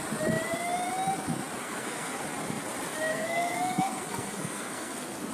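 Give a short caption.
Steady rush of sea surf and wind along a rocky shore.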